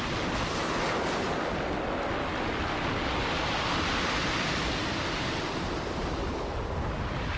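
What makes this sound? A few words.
ocean waves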